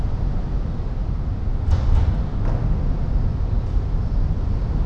Casa Tatu, Montevideo - ambience, wind
Casa Tatu, Montevideo
(remote microphone: Raspberry Pi Zero + IQAudio Zero + AOM5024HDR)